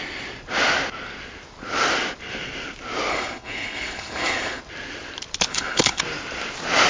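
Rhythmic crunching footsteps through dry fallen leaves and brushy undergrowth, with a few sharp clicks, the loudest about six seconds in.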